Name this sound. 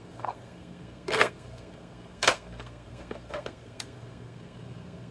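airsoft grenade launcher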